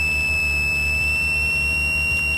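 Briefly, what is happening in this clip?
Cessna 182's stall warning horn sounding through the landing flare and touchdown, the sign that the wing is near the stall as the aircraft is held nose-high at low speed. It is one continuous high tone that holds steady.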